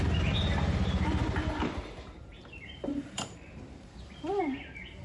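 Motor scooter engine idling, then switched off about one and a half seconds in. After it stops come a single sharp click and a few short rising-and-falling chirping calls.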